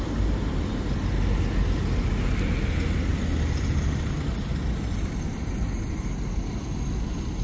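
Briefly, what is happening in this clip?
Steady street traffic noise as a light-rail tram approaches slowly.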